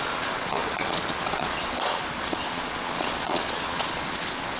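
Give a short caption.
Handling noise: scattered clicks and taps with a few short rustles as a Runbo X5 rugged smartphone and its cardboard box are handled, over a steady faint hiss.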